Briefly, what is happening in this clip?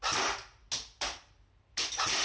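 AK47 airsoft electric gun (AEG) firing, sharp snapping shots, some singly and some in quick runs at irregular intervals, each trailing off briefly.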